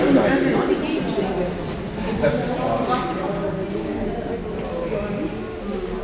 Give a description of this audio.
Warteposition für die Abfahrt, niemand darf früher rein in den Bus, riesige Köffer